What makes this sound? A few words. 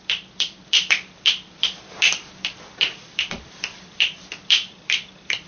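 finger snapping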